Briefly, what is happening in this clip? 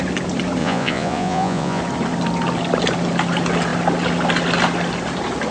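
Lake water lapping faintly at the shore in small, irregular splashes and trickles.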